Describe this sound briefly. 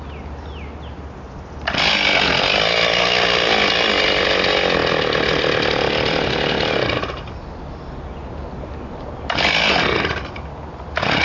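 Two-stroke chainsaw starting and stalling.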